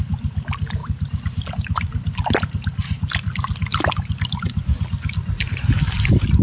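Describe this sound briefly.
Muddy water trickling and dripping over wet mud, with scattered sharp drips and squelches. Underneath runs a steady, rapid low throb.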